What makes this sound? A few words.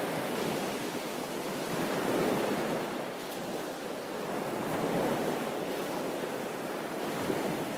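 ocean waves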